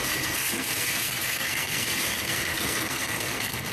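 Wire shopping cart rolling steadily across a smooth store floor, its wheels and metal basket rattling, with a thin steady high whine running under it.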